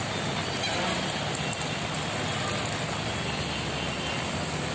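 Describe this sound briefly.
Heavy rain pouring on a flooded road as traffic wades through: a steady wash of rain and splashing water under running vehicle engines, with a few short horn toots.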